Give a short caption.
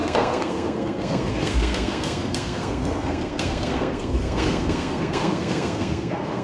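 Heavy wheeled partitions being pushed across a hard floor: a steady rolling rumble, with footsteps and a few knocks and thuds.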